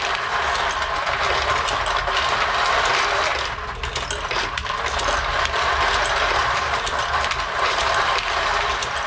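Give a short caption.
9mm brass cartridge cases clinking and clattering steadily as a headstamp sorting machine feeds them and drops them into its bins, with a few brief lulls.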